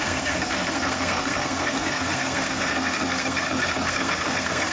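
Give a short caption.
Hightex heavy-duty computer-controlled pattern tacking machine sewing steadily through layered webbing, its needle stitching at a fast even rate under a steady hiss of cold air from the needle-cooling nozzle.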